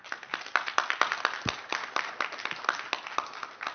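Audience applauding, the clapping slowly thinning out toward the end.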